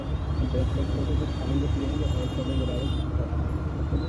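Steady low engine and wind rumble of a ride through busy street traffic, with a person's voice over it and a few brief high tones.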